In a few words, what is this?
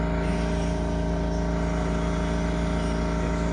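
machine hum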